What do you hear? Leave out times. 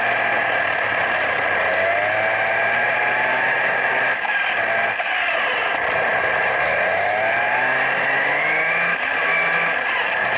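Onboard sound of a WLtoys 104001 1/10-scale electric RC buggy being driven: the motor's whine rises and falls over and over as the throttle is worked. A steady high tone and the rattle and scrape of the tyres and chassis on the dusty concrete run underneath.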